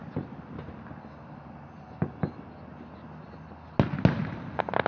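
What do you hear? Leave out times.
Aerial fireworks.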